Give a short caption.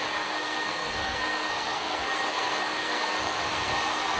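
Handheld Conair hair dryer running steadily with a thin high whine over its rushing air, blown onto a freshly spray-painted stencil canvas to dry the paint.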